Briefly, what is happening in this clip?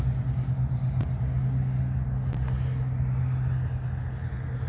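A motor vehicle's engine idling with a steady low hum.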